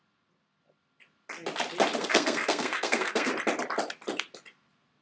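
Audience applauding: dense clapping that starts about one and a half seconds in, lasts about three seconds, then thins out and stops.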